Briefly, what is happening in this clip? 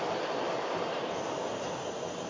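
Model train running on the layout's track, its wheels rumbling and clicking over the rails as it moves away, the sound easing gradually.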